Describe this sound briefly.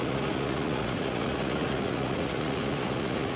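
Heavy diesel engines of parked fire apparatus running steadily at idle, a constant low hum with no pauses.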